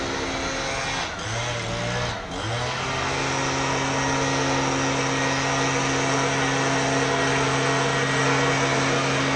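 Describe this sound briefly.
Small petrol engine running steadily at one pitch.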